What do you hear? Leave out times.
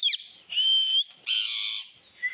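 Caged green parakeets screeching.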